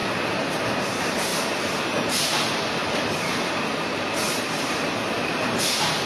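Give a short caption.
Full-automatic core veneer composer running.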